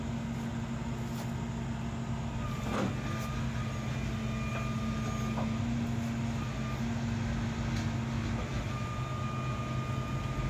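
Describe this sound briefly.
A vehicle engine running steadily with a low hum, with intermittent high squeaking tones and a few knocks or clunks.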